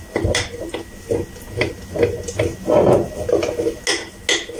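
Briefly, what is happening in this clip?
A spoon stirring rye sourdough starter in a glass jar: irregular light clicks of the spoon against the glass, with soft scraping between them.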